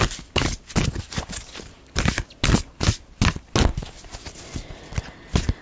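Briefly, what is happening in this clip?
A deck of oracle cards being shuffled by hand: an irregular run of soft slaps and riffling clicks, with a few sharper knocks among them.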